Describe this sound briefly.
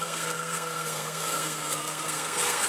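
New Holland FX58 self-propelled forage harvester working, picking up and chopping grass silage, with the tractor pulling the trailer alongside: a continuous machine drone with a thin high whine over it, getting louder as the machines come closer.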